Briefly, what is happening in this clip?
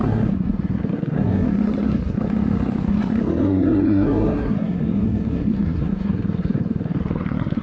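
Dirt bike engine running under way.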